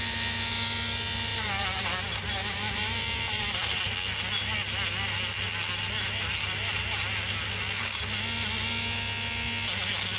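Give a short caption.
A small handheld rotary tool running at high speed with a steady high-pitched buzz, its spinning wheel grinding against a diecast metal car body. Its pitch dips and recovers a few times as the wheel is pressed into the metal.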